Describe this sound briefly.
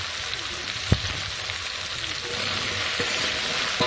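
Chopped okra frying in hot oil in an iron karahi.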